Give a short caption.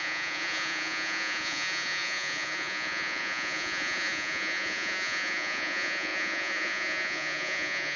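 Gas-powered cut-off saw running at a steady high speed for brick removal.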